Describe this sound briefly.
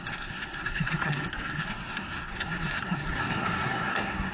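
Mountain bike riding down a rocky forest trail: a steady mechanical buzz over the rumble of tyres on dirt and stones, with scattered clicks and knocks from the bike.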